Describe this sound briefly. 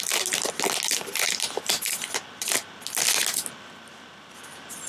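A foil-lined Pokémon booster pack being torn open by hand.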